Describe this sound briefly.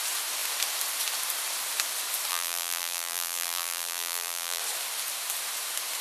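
Steady rain falling: an even wash of sound dotted with many small, sharp drop taps.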